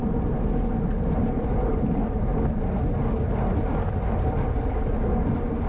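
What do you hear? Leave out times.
Wind rushing over the microphone of a camera riding on a road racing bicycle at speed, with a steady hum running through it.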